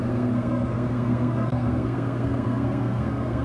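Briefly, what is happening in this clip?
Steady low hum.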